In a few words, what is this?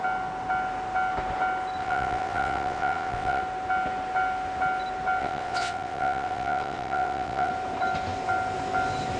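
level crossing, train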